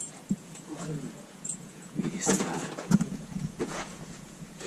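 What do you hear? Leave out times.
Indistinct voices talking on and off, with a few scattered sharp knocks in between.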